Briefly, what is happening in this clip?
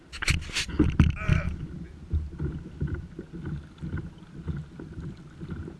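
Water sloshing and lapping against a kayak hull as a large red drum is held by the tail in the water alongside, with a steady low rumble on the microphone.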